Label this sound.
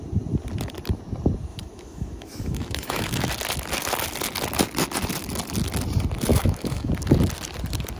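plastic packet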